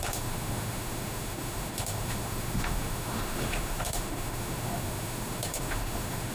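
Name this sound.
computer keyboard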